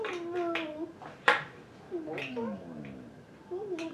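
Drawn-out vocal calls sliding down in pitch: one through the first second, then several overlapping between two and three seconds in, with a sharp click about one and a half seconds in.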